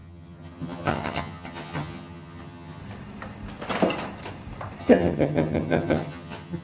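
A man laughing in short, repeated bursts about three and a half seconds in and again a second later, with tableware clinking at the table.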